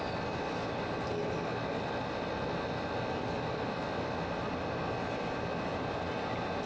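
Steady mechanical hum with several faint, high, steady tones running through it.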